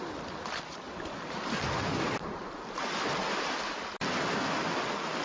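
Small sea waves washing up onto a pebble beach, the surf swelling and falling back.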